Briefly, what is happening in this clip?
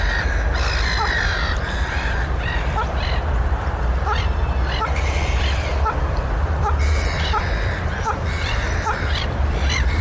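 Waterfowl calling again and again, with many short sharp ticks and a steady low rumble underneath.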